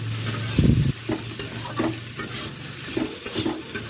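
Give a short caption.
Chopped mushrooms and tomatoes frying and sizzling in a steel kadhai while a steel spatula stirs them, scraping and tapping against the pan again and again.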